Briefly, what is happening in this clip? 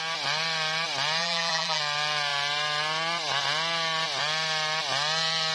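Stihl MS 381 two-stroke chainsaw ripping a teak log lengthwise under load, running continuously.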